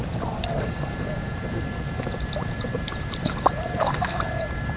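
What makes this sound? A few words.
water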